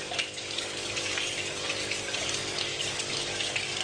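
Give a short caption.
Aquarium air stone and pump running: a steady bubbling, splashing water noise over a constant electric pump hum.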